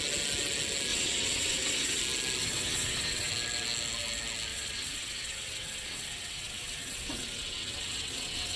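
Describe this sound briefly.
BSD Revolution freecoaster BMX rear hub freewheeling as the wheel spins, a fast clicking buzz whose pitch slowly falls and fades as the wheel spins down.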